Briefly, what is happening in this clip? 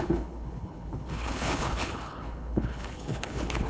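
Handling noise of trading card packs and their box: soft rustling and scattered light clicks as the packs are picked through.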